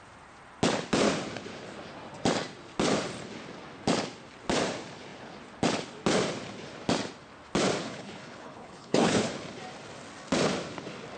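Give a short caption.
A 30 mm consumer firework battery firing shot after shot.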